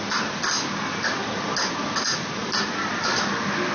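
A string of short, sharp clicks, unevenly spaced at about two a second, some of them close pairs.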